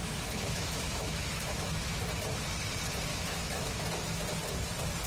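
Steady rain falling, with close drips ticking irregularly on a hard surface.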